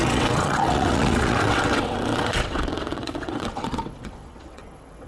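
Food processor motor running with its slicing disc as a cucumber is pushed down the feed tube and sliced, with a couple of sharp clicks. About two seconds in the motor stops and spins down, fading out by about four seconds in.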